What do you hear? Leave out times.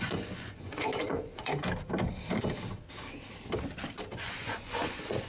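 Irregular clicks, knocks and scrapes of a wrench and hand tools against engine parts while the accessory-belt tensioner is being worked to slacken the belt, with some handling noise.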